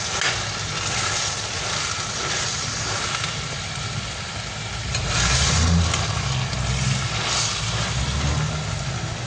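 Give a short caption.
Diced potatoes and chopped green beans sautéing with browned meat and tomato and pepper paste in a stainless steel pot: a steady light sizzle, with a metal spoon clicking and scraping against the pot as they are stirred.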